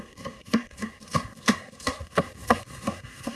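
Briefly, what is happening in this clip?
Large kitchen knife slicing red onions on a round wooden chopping board.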